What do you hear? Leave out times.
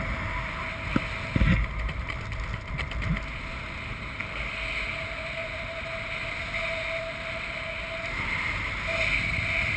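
Wind rushing over a helmet camera's microphone during a parachute descent, with a steady drone from the smoke-trailing Pitts aerobatic biplane circling nearby. A few brief low gusts buffet the microphone.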